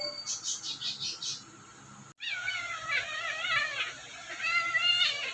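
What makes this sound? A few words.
kitten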